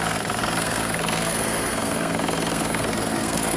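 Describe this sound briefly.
Disaster-management helicopter hovering overhead: a steady rotor and turbine noise with a high, constant turbine whine.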